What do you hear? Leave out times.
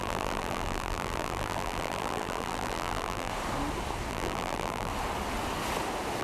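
Choppy sea waves washing, with strong wind rumbling on the microphone; a steady rushing noise with no let-up.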